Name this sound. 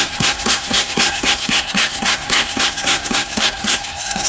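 spray bottle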